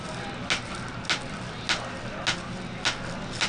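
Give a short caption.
Knife blade striking a plastic cutting board as a peeled banana is sliced into rounds.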